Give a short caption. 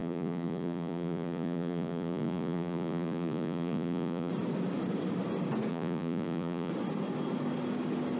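Fendt 309 Vario tractor's diesel engine running steadily under load while it works a front loader clearing manure.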